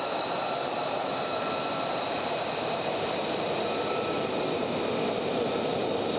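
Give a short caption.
Lockheed Martin F-35 Lightning II's single Pratt & Whitney F135 turbofan running at taxi power: a loud, steady jet noise with a high whine of several steady tones.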